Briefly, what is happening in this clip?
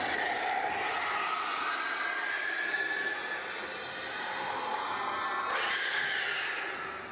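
Several pigs screaming in long, overlapping, wavering calls inside a CO2 stunning lift.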